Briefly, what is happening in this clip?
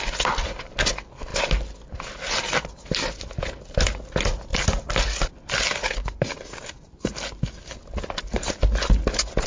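Wooden spoon stirring a shaggy, just-mixed bread dough of flour, water, salt and yeast in a mixing bowl.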